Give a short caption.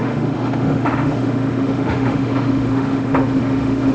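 Steady electrical hum of a household appliance, with scattered light clicks and knocks.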